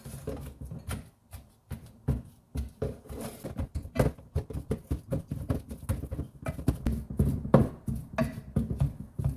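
Wooden potato masher pounding boiled potatoes in an enamel pot: a quick, steady run of thuds, about three a second, as the potatoes are mashed.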